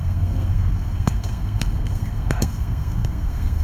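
A handful of sharp slaps from a roundnet rally, with hands striking the small rubber ball, coming in quick succession between about one and three seconds in. A steady low rumble runs underneath.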